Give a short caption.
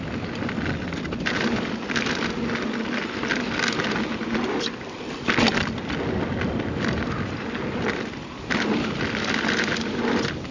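2021 Scott Spark 970 full-suspension mountain bike ridden down a dirt trail: steady tyre and wind noise with frequent rattling knocks over bumps.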